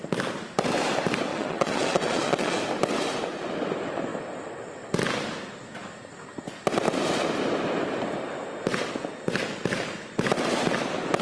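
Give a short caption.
A 24-shot consumer firework cake (Magnus Fireworks WD-44) firing its shots in quick succession: repeated sharp bangs over a continuous rushing noise from the burning effects.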